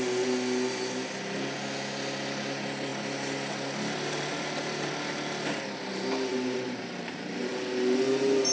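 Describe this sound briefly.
Engine of a self-loading concrete mixer running under load, its pitch rising and falling repeatedly as the machine drives and works its loading bucket in coarse aggregate.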